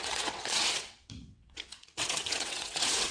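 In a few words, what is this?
plastic crinkling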